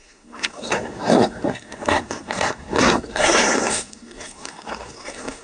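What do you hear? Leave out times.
Close-miked eating: a person biting and chewing braised oxtail.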